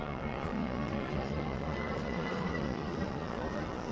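A jet airliner passing overhead, its engine noise with a faint whine that slowly falls in pitch, over the steady murmur of a large ballpark crowd.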